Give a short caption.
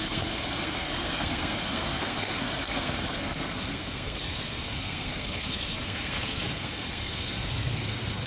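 Open-air ambience of insects trilling steadily in a high, finely pulsing band, with a few faint, short, high chirps over it.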